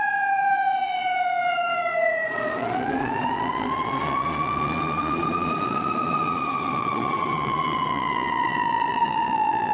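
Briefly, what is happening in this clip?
Fire engine's siren wailing as the engine responds to a call.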